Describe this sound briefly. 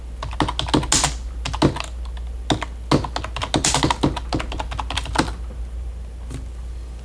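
Computer keyboard typing.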